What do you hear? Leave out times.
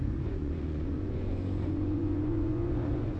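Dirt bike engine running steadily at moderate revs while ridden along in one gear, its pitch rising and falling a little with the throttle, mixed with riding noise.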